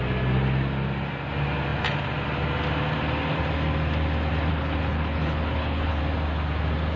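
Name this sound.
jeepney engine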